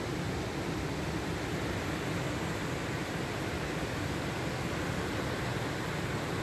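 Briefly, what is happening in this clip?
Stamp River in winter flood pouring over its falls and rapids.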